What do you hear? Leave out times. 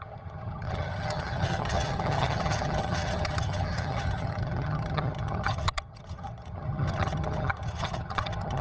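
Trek Stache 9 mountain bike on a rough trail: its wide 29-plus tyres crunch over dirt and rock while the bike rattles and clicks steadily.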